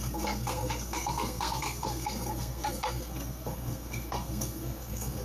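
Near-quiet room with faint, irregular small clicks and ticks, a few each second.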